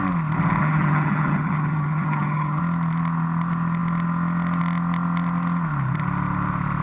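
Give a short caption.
Motorcycle engine heard from the riding bike itself.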